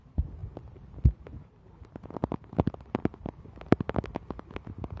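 Irregular knocks and clicks from someone walking a wet, rocky trail with a handheld phone: two low thumps in the first second and a half, then a denser run of knocks.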